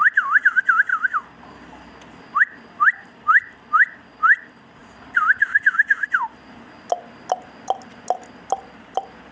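Clear whistling: a warbling trill, then five short rising whistle notes about two a second, then another warbling trill. In the last few seconds comes a run of sharp clicks, about two to three a second.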